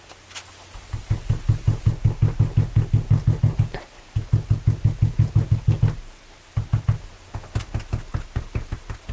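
Quick, even rubbing strokes of a small applicator on card stock, about six a second, in three runs with short breaks about three and a half and six seconds in, as dark shading is worked into the base of the scene.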